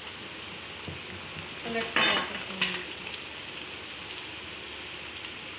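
Semolina golgappa puris deep-frying in hot oil in a kadhai, a steady sizzle. About one and a half seconds in, a metal slotted spoon clinks and scrapes against the pan a few times as the puris are turned.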